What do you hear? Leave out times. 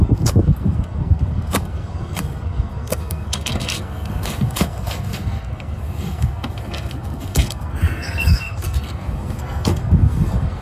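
Scattered knocks, clicks and handling noises as an iguana carcass is moved and cut on a ribbed plastic truck-bed liner, over a steady low rumble.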